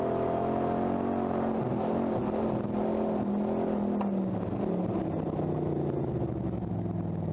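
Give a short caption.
Hobby stock dirt-track race car's V8 engine, heard from inside the cockpit.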